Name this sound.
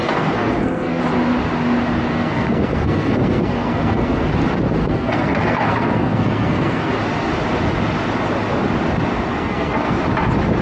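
excavator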